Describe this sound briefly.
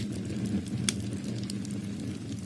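Continuous crackling.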